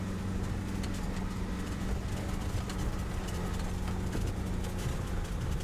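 Fiat Ducato camper van driving on a dirt road, heard from inside the cab: a steady engine hum with many small rattles and clicks from the van over the rough surface.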